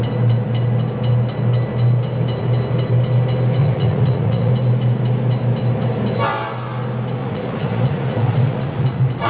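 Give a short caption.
N scale model diesel freight train running.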